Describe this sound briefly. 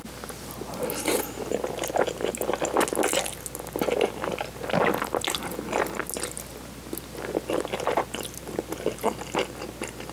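Close-miked chewing and eating of tomato cream spaghetti.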